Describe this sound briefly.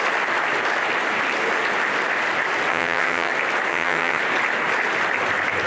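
Audience applauding steadily.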